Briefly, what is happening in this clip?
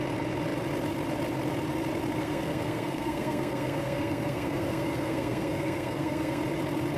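Drill press motor running at a steady speed with a sanding spindle in the chuck, sanding out the centre hole of a wooden ring blank with a brass layer: a constant even hum.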